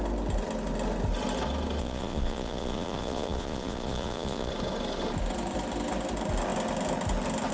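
Drill press running with a cutter bit routing a groove along a softwood board: steady motor hum under a rough cutting noise as the bit chews through the wood. The cutting noise changes about one and a half seconds in and again about five and a half seconds in, and stops just before the end.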